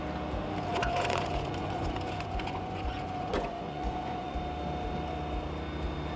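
Brute Force 14-24 firewood processor running steadily with a constant machine whine while a log is split. Wood cracks and splinters loudest about half a second in, with one sharp crack about three and a half seconds in.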